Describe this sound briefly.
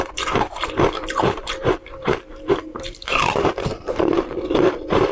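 Close-up biting and crunching of translucent green ice sticks: a dense run of sharp crunches in quick clusters, with brief pauses between bites.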